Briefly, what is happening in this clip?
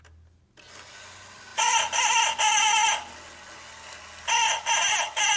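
Friction-driven rooster-call mechanism of an Emilian Wehrle rooster clock: a serrated wheel rubs a thin metal reed under a tin diaphragm, and a hollow wooden squawk box sounds the rubbing as a rooster's crow.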